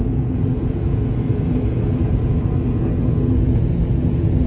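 The ATR 72-500's twin Pratt & Whitney PW127 turboprop engines and propellers running at taxi power, heard from inside the cabin as a steady low drone with a humming propeller tone.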